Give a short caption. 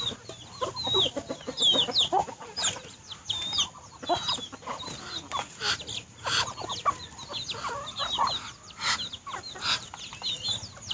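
Chicks peeping continuously in rapid high chirps, mixed with low clucking from the adult hen and rooster and scattered sharp taps of beaks pecking in the feed bowl.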